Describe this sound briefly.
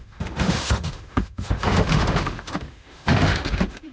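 Cardboard box flaps being pulled open and rustling, with pots, pans and plastic containers knocking and clattering as they are rummaged through by hand.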